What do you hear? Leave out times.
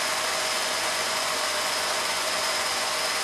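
Home-movie film projector running: a steady mechanical whir with a few held whining tones over a constant hiss.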